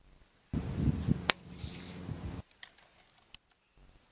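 A .177 Black Ops pellet rifle dry-fired without a pellet: one sharp, loud crack about one and a half seconds in, inside about two seconds of low rumbling noise. A few lighter clicks follow near the end.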